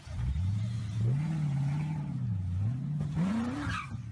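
Car engine revving: its pitch rises and falls, then climbs steeply before dropping sharply back to a steady lower note near the end.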